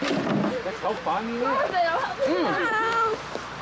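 High-pitched voices of young children calling out, with one drawn-out call about three seconds in and other voices mixed in.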